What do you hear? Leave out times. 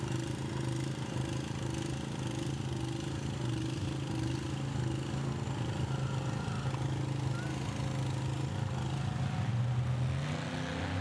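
Monster lawn mower's engine running steadily as it wades through a pond, with water splashing around its big tyres.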